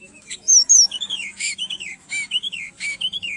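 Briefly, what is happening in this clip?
Tledekan gunung (a blue flycatcher) singing.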